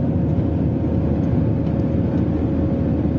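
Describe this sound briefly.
Steady noise of an Airbus A321's jet engines and rushing airflow heard inside the cabin from a window seat over the wing as the airliner climbs after takeoff. A steady hum tone runs through it.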